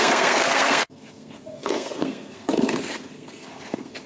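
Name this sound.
crowd applause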